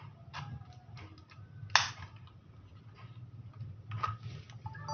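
Small plastic clicks and taps from a Sony DCR-SX21E Handycam camcorder being handled and its buttons and covers worked, with one sharp snap about one and a half seconds in.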